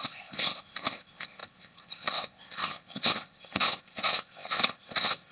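A hand tool scraping and digging into stony ground in quick repeated strokes, about two a second.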